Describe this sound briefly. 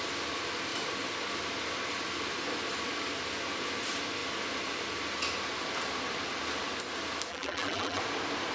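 Steady rushing of a forge blower feeding the fire, with a few scattered metal clinks and knocks of tongs and tools on the hot workpiece and anvil.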